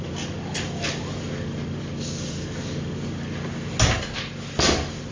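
Hotel room door being opened and shut: a few light clicks early, then two sharp knocks less than a second apart near the end as the door closes and latches, over a steady low hum.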